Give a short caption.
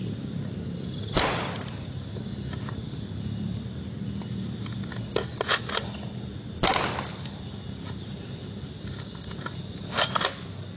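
Plastic toy dart blaster being cocked and fired at targets: scattered sharp clicks and snaps, some in quick pairs, with three louder snaps that each trail off briefly.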